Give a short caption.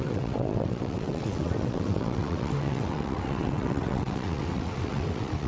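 Steady wind rumbling on the microphone over the continuous wash of ocean surf breaking on a sandy beach.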